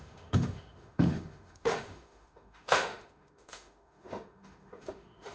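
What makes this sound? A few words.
footsteps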